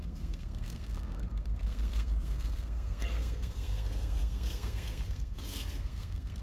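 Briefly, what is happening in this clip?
Plastic bags rustling and crinkling in short bursts as cat food is handled, over a steady low rumble.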